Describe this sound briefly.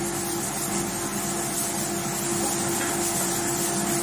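A steady mechanical hum over an even hiss, holding two steady tones at a constant level.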